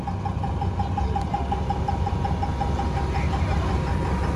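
Diesel pickup truck engine idling: a steady low rumble with a light, evenly spaced ticking running through it.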